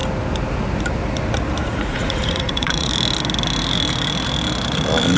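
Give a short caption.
Fishing reel ticking in scattered clicks while a carp is played.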